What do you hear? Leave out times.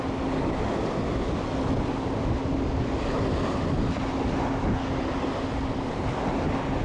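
Surf washing up the beach and wind buffeting the microphone, with a steady low hum running underneath.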